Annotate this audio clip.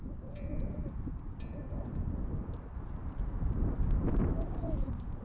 Soundscapes > Nature
Tetherball chain being blown by the wind
field, recording, TascamDr05X, wind